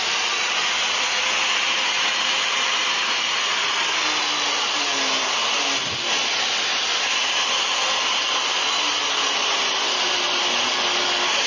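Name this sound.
angle grinder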